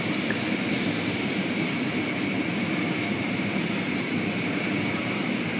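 Automatic car wash running: a steady rush of water spray and wash machinery, with cloth wash strips sweeping over the car, heard from inside the car. A faint steady high whine sits over it.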